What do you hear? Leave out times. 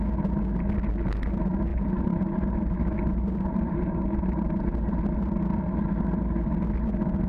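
Steady rumbling hum of a bicycle rolling along a tarmac path, picked up through a camera mounted on the bike, with a few short knocks from bumps in the path.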